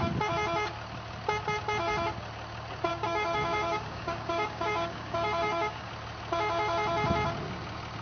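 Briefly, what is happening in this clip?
BharatBenz tipper truck's diesel engine running as it drives closer.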